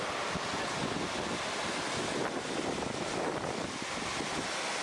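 Milky volcanic hot-spring stream bubbling and rushing over rocks, with wind on the microphone.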